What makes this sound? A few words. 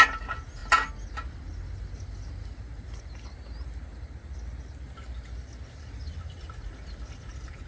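pouring liquid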